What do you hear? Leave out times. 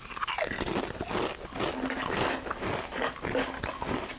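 A cat crunching and chewing a cheddar cheese Pringles crisp.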